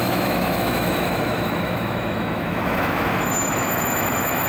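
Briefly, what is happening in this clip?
Diesel farm tractors driving past one after another in a slow convoy, their engines running steadily.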